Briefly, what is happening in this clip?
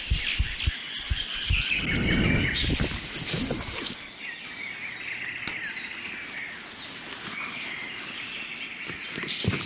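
Forest birds chirping and singing.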